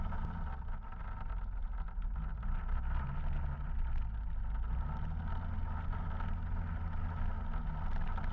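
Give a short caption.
Arctic Cat vehicle driving at a steady pace, its motor holding a constant whine over a heavy low rumble of wind and bumps on the hood-mounted camera.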